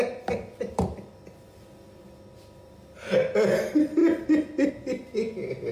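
A man laughing, breaking out about three seconds in after a short lull, with a couple of short clicks near the start.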